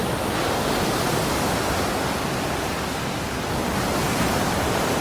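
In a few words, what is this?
ocean waves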